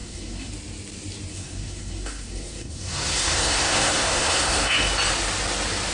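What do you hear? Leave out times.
Onion going into hot oil in a kadai.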